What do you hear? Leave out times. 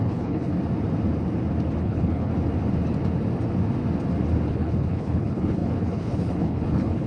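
Steady noise inside a jet aircraft at cruising altitude: airflow and engine drone, heaviest in the low end.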